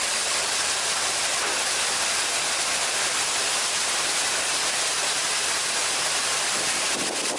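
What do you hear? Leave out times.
Steady rushing of wind on the microphone and water along the hull of a moving river slow boat, with a faint low engine hum underneath.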